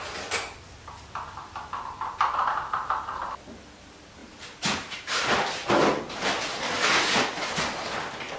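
Handling noises while epoxy resin is mixed in a plastic cup: a scraping rasp for about two seconds, then a run of rustles and light knocks.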